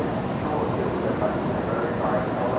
Sound effects > Vehicles
Trials for a Formula 1 race. Recorded away from the track because I don't want to buy a ticket.